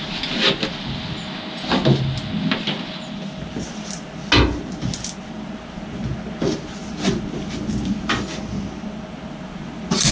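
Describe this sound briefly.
Metalwork on a steel narrowboat engine bed.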